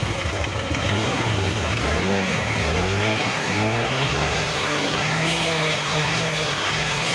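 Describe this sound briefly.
A healthy Honda Vario 150 scooter's single-cylinder four-stroke engine, heard at the exhaust, idles steadily.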